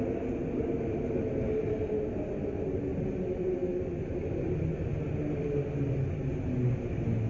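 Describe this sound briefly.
Detroit People Mover train running on its elevated steel-rail guideway: a steady rumble of wheels on rail.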